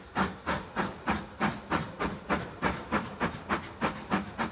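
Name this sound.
steam train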